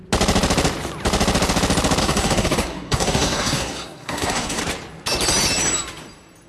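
Rapid, sustained gunfire in five bursts separated by short pauses, stopping about five and a half seconds in.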